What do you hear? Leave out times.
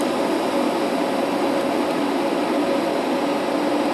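TIG welding arc from an Eastwood TIG 200 DC welder, brazing silicon bronze wire over a radiator port.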